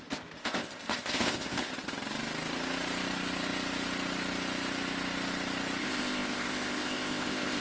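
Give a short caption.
Cast-iron Kohler K341 16 hp single-cylinder engine on an Allis Chalmers 416 garden tractor being started on its electric starter: four cranking attempts that don't catch.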